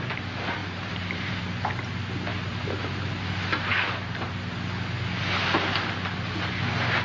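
Steady hiss and low hum of an old optical film soundtrack, with scattered faint clicks and soft rustling as the couple embrace and kiss.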